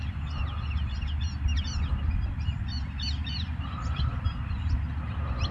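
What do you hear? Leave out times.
Outdoor birds calling, many short chirps and tweets scattered throughout, over a steady low rumble.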